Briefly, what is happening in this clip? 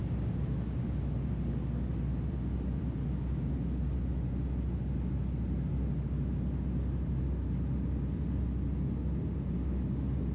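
Passenger ferry's engines droning steadily under a constant hiss of wind and rushing wake water.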